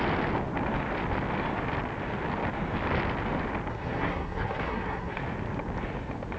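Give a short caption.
Wind rushing and buffeting over the microphone of a camera on a moving bicycle, with road noise underneath.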